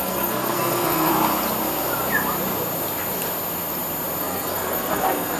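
Paper wasps buzzing faintly at their comb, a steady low hum that swells about a second in, with one short sharp sound near the middle.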